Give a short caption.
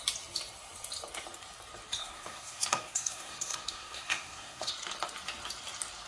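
A single ball of ground pork deep-frying in hot oil in a pot, sizzling with a steady crackle of small pops.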